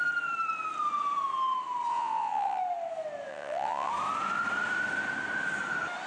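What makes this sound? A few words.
siren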